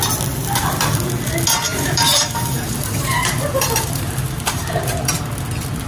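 Fried rice and egg sizzling on a teppanyaki steel griddle, with metal spatulas scraping and clacking against the plate. The loudest clacks come about one and a half seconds in.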